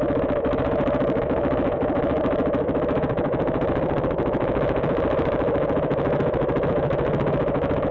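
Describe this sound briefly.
Dirt bike engine running close to the microphone, ticking over steadily.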